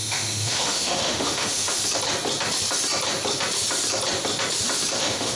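Automatic nylon YG spring-lock slider and spring assembly machine starting up within the first second and running: a dense, rapid clatter of clicks from its rotary indexing table and air-driven actuators over a steady hiss.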